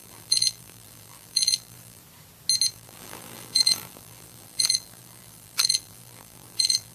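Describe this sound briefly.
iHome clock radio alarm beeping.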